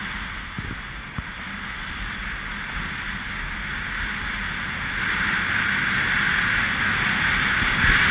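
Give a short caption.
Skis sliding and scraping over packed snow, with wind buffeting the moving camera's microphone.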